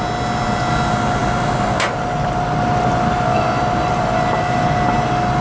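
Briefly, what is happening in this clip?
Log splitter's motor humming steadily while its wedge splits oak logs.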